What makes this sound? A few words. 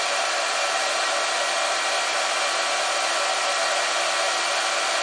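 band saw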